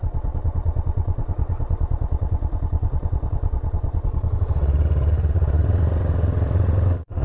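Honda CB500X parallel-twin engine running at low road speed with an even, rapid exhaust pulse, the revs picking up about four and a half seconds in. The sound drops out for a moment near the end.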